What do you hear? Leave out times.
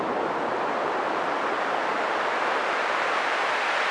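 Test signal for speakers: a band of noise that sweeps slowly and steadily upward in pitch, from deep bass to high treble. It is played the same in both channels, so it should sound centred and stable between the speakers.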